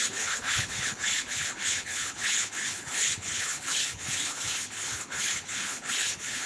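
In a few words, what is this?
sandpaper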